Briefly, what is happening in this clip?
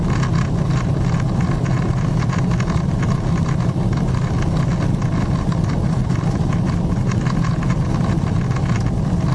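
Steady cabin noise inside a Boeing 777-300ER in its climb: the low drone of the GE90 turbofans at climb thrust under the rush of air along the fuselage, heard at a window seat near the wing.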